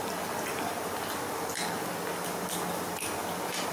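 Small wet mouth clicks and smacks of a baby macaque eating banana, a handful of sharp ticks, the loudest just under two seconds in, over a faint steady hum.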